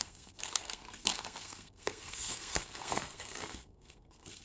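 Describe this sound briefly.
Plastic packaging crinkling and rustling in irregular bursts as milk powder pouches and their plastic wrapping are handled and lifted out of a cardboard box.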